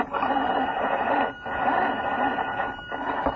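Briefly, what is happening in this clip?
Small electric motor and gearbox of a radio-controlled scale Jeep Wrangler JK crawler running as it drives over rocks, with the body and chassis rattling and knocking.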